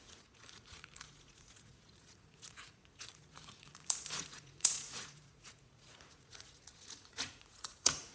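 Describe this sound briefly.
Pink foam-bead slime being squeezed and kneaded by hand: an irregular run of crunchy crackles and pops.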